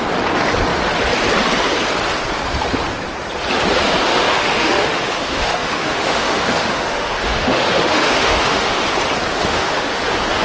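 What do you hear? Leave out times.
Small waves washing onto a sandy shore.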